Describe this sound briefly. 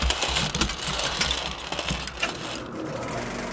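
Vintage film projector's mechanism clicking and rattling.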